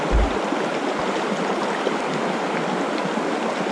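Shallow creek water running over a gravel riffle: a steady, even rush. A brief low thump comes about half a second in.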